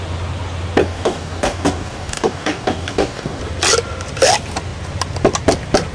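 A knife chopping and splitting a short stick into thin strips: a run of sharp knocks that quickens to about three or four strokes a second, with a couple of longer splitting rasps about halfway through.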